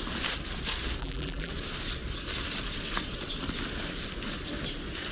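Outdoor rural ambience: a steady low rumble with scattered light rustles and clicks.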